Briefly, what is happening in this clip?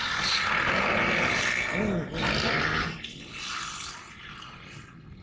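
Dirt bike engine revving as it rides the track.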